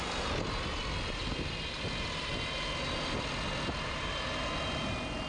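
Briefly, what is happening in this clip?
McCormick X7.624's 6.7-litre six-cylinder diesel running steadily under load as the tractor pulls a five-furrow reversible plough through the soil close by.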